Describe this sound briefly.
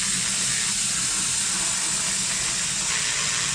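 Handheld fiber laser cleaning head firing on a rusty steel square tube, ablating the rust: a steady high hiss with a low hum beneath.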